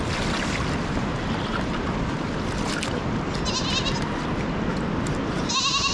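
A goat bleating twice: a short faint bleat about three and a half seconds in and a louder, wavering bleat near the end, over a steady background rush.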